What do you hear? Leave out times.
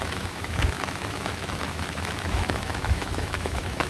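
Steady rain.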